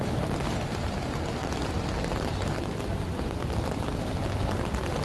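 Steady rain falling on the street and pavement, many small drop ticks over a low, even rumble of city traffic.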